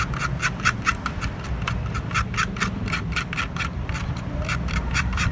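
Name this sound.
scrubbing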